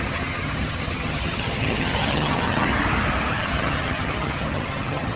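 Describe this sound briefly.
Car tyres hissing on a wet street as cars pass close by.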